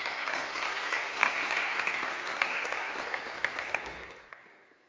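Audience applauding: many hands clapping at once, holding steady for about four seconds, then dying away over the last second or so.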